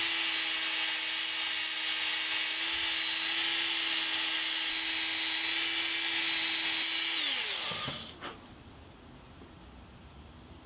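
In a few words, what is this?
rotary tool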